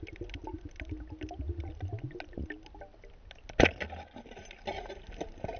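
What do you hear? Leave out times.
Underwater sound picked up through a camera's waterproof housing: a constant faint crackle of small clicks, with rushing, bubbling swishes of water several times as the diver moves. There are a few sharp single clicks.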